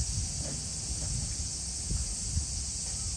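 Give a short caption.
Steady high-pitched insect chorus.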